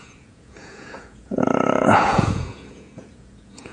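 A short, rough growling vocal sound, a little over a second long, starting about one and a half seconds in.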